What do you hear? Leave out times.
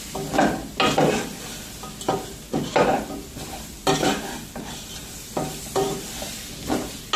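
Wooden spoon stirring chunks of pumpkin, onion and red lentils in a non-stick pot.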